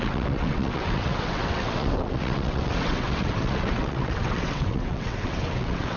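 Sea waves breaking and washing over shore rocks, a steady surf rush, with wind buffeting the microphone.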